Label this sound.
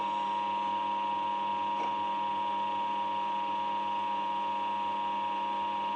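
lathe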